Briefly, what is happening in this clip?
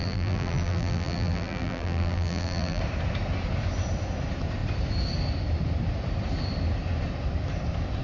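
Freight cars of a CSX manifest train rolling past on steel wheels, a steady rumble with high-pitched wheel squeal.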